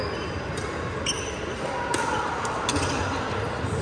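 Badminton rally: a string of sharp racket hits on the shuttlecock, about a second apart, with short shoe squeaks on the wooden court floor. Background chatter echoes through the large hall.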